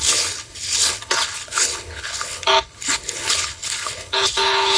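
Rustling and scraping in soil with a sharp click about a second in, then a metal detector's buzzing target tone, sounding briefly near the middle and held steadily for the last second or so as it picks up metal in the ground.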